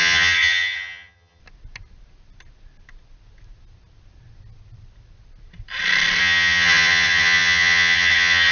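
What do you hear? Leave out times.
Hilti cordless hammer drill boring into brickwork.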